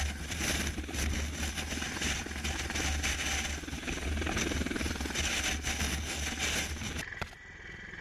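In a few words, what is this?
tiltrotor aircraft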